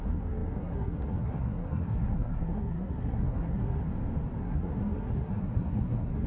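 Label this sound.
car engine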